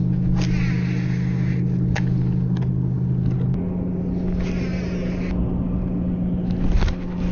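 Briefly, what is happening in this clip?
Electric bow-mounted trolling motor running with a steady hum.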